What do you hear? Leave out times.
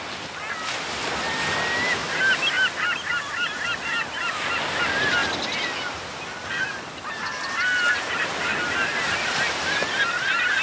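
A flock of birds calling, many short overlapping calls over a steady rushing background.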